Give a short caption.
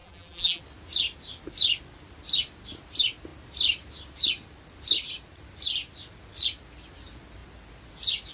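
Sparrow chirping.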